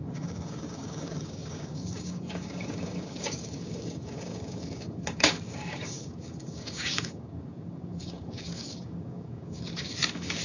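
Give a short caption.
Paper rustling and sliding as hands fold and handle a sheet of drawing paper, with a few sharp taps.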